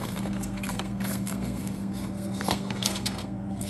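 Paper banknotes being handled and leafed through: soft rustling with many short crinkles and flicks of the bills.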